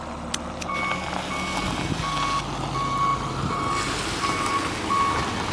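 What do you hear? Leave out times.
A Chevrolet Silverado 3500 cab-and-chassis truck with a 6.0-litre gas V8 runs as it is driven over gravel, with wind buffeting the microphone.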